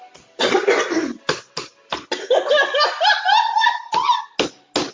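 A person laughing, with a run of wavering pitched laughs in the middle, over sharp pops and clicks from hand-pressed slime, which is squashed flat on the tabletop.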